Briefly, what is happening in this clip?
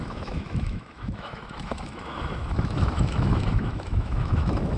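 Mountain bike riding a dirt trail: tyres on dirt and rock with the bike clattering over bumps, a rapid irregular rattle of small knocks over a steady rush of wind and rolling noise that swells and eases.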